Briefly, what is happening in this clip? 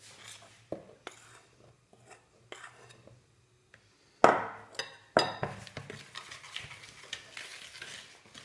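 Metal balloon whisk stirring and scraping in a plastic mixing bowl as flour is worked into a soft butter-and-egg mixture for tart pastry dough.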